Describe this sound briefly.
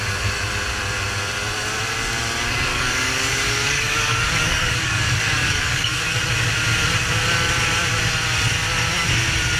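Several racing kart engines under race load, their pitch rising and falling over and over in overlapping sweeps as the karts accelerate and brake through corners, over a steady low rumble.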